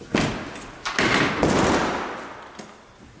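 A sharp knock, then a quick run of thumps and knocks, the last one trailing off into a fading clatter over about a second.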